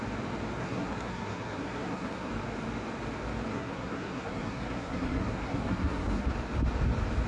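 Steady, fan-like background hiss. In the last few seconds, low rumbling bumps of handling or wind noise on the microphone join it, with one sharper bump near the end.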